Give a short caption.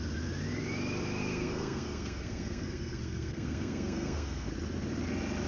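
Yamaha VMAX 1200's V4 engine running as the motorcycle rides off, its pitch rising and falling as it speeds up and slows.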